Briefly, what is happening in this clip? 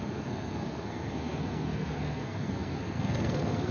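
Swollen floodwater rushing and churning over rocks in white-water rapids, a steady rushing noise.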